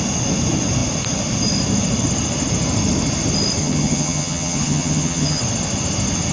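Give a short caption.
Crickets and other night insects trilling steadily in several high pitches.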